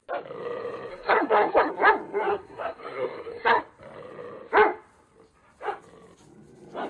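A dog barking. After a short run of sound, a rapid string of sharp barks comes about a second in, then single barks spaced about a second apart.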